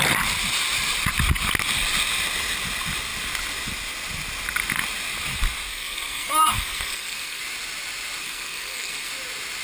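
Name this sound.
water splash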